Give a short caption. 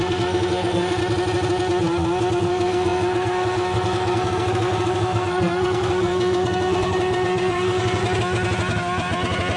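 Modified garden tractor engine running hard at a steady pitch while pulling the sled down the track.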